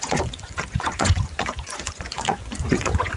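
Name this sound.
wind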